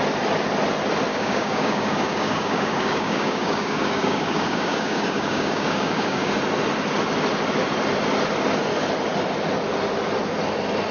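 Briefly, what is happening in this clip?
Flood-relief pumps running steadily: an even rushing noise with a low, constant hum beneath it.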